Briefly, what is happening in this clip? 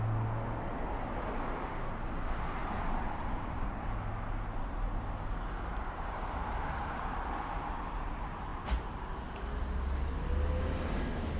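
Busy city-street ambience: steady traffic noise.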